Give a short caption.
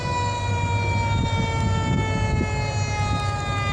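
Emergency vehicle siren holding one long tone that slowly falls in pitch, over a steady low engine rumble.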